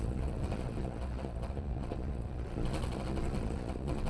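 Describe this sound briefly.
Inside a double-decker bus under way.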